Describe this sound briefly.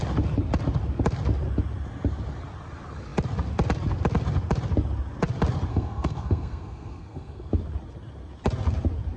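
Aerial firework shells bursting.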